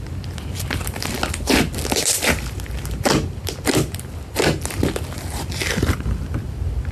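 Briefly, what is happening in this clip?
Glossy slime being stretched, squeezed and pressed by hand.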